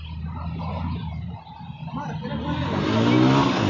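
A car's engine and tyres on the street, growing louder over the last second or two as the vehicle approaches and passes, its engine note rising slightly.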